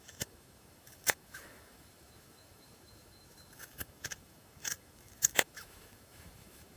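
Scissors cutting a steek through a hand-knit wool sweater: a series of short, sharp snips. The loudest snip comes about a second in, and a quick cluster of snips follows about four to six seconds in.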